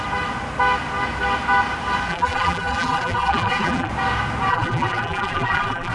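Several car horns honking from street traffic, short toots and longer blasts overlapping one another at different pitches, over a low rumble of traffic.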